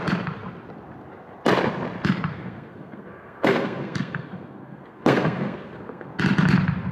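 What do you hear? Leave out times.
Aqua Thunder, a 16-shot 500-gram consumer firework cake, firing shot after shot.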